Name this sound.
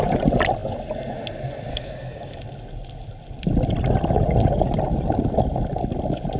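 scuba bubbles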